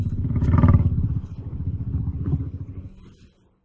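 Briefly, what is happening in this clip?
Many small birds chirping and twittering in overlapping calls.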